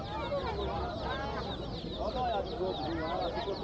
Feira, Cachoeira - BA, Brasil - Feira, Pintinhos pintados - Market Place, Painted chicks
Feira, vende-se pintinhos verde, rosa e roxo.
Market Place, sells green, pink and purple chicks.
Brazil, 27 January 2018